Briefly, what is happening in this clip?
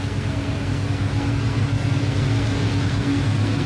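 GE BB36-7 diesel-electric locomotive hauling a loaded freight train, its engine drone growing steadily louder as it approaches.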